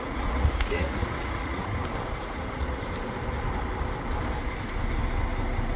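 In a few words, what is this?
handling knocks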